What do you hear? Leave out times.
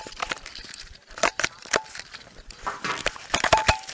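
Handling noise from a mobile phone and handheld camera: a scattered series of sharp clicks and knocks, some in quick clusters, over a faint steady hiss.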